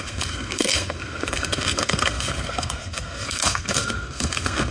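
Foil wrapper of a Panini Select basketball card pack being torn open and crinkled by hand: a string of sharp crackles, loudest about a second in and again around three and a half seconds in.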